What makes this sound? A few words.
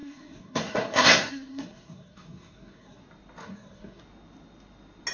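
kitchen utensils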